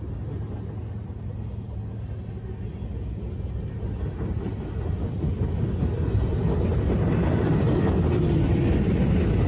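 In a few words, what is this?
freight train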